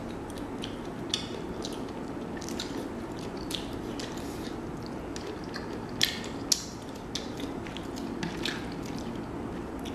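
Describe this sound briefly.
Close-up eating sounds of a seafood boil: boiled shrimp shells peeled by hand, with wet, sticky finger and mouth noises and chewing.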